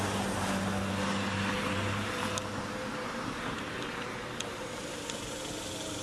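Distant American Signal Tempest T-128 outdoor warning sirens sounding a steady tone for the monthly noon test. A louder low hum drops away a little over one and a half seconds in.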